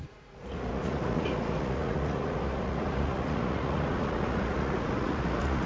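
Steady outdoor traffic noise, an even rumble that sets in about a second in after a brief quiet gap.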